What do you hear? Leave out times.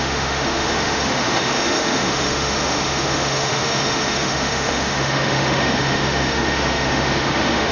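Steady cockpit noise of a Lockheed P-3 Orion's four Allison T56 turboprop engines and propellers in cruise, a dense even rush with a steady hum and whine.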